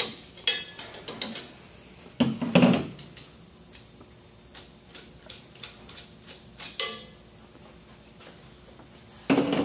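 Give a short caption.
Irregular metallic clinks and clanks of a wrench and stainless-steel tube fittings as the tubing is loosened and pulled off a chemical injection pump's flanges and housing.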